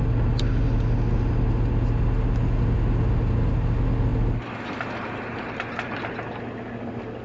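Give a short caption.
Driving noise from a moving pickup truck.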